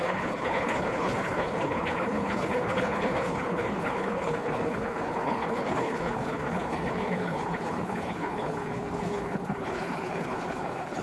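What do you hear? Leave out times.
MTR East Rail Line electric train running, heard inside the passenger car. The wheels and running gear make a dense rumble, with a whine that slowly falls in pitch. The sound grows gradually quieter as the train slows on its approach to the next station.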